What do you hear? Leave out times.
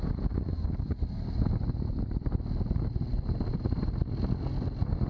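BMW R1200GS boxer-twin engine running at road speed, mixed with heavy wind rumble on the microphone.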